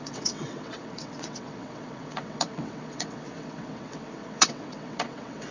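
Scattered small clicks and taps of plastic and metal from the removed dashboard display unit being handled and its rear connectors worked loose, one sharper tap about three-quarters of the way in.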